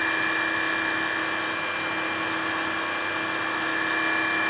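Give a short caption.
Electric hydraulic pump driving a hydraulic torque wrench, building pressure toward about 8,000 psi.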